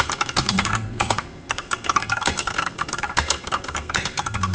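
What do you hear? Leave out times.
Fast, continuous typing on an Ajazz 870T mechanical keyboard with stock red linear switches.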